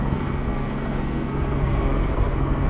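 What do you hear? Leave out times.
Steady helicopter rotor and engine noise.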